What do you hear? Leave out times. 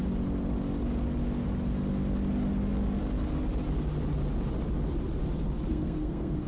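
Car engine at hard throttle, heard from inside the cabin, pulling up through the gears.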